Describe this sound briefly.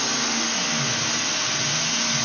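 Tormach CNC mill cutting a chamfer around the contour of an aluminium plate: a steady hiss and hum from the running spindle, with lower tones gliding up and down as the machine follows the curves of the part.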